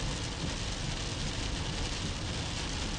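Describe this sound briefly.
Heavy rain beating on a car's roof and windshield, heard from inside the cabin, over steady tyre and road noise from driving on a wet freeway. The noise is an even, unbroken hiss with a low rumble beneath it.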